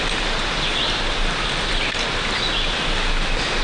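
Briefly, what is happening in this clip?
Outdoor woodland ambience.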